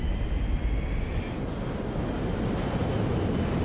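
Boeing 747 jumbo jet taking off: its four jet engines running at takeoff power, a dense steady noise with a thin turbine whine that rises in pitch through the first second and a half.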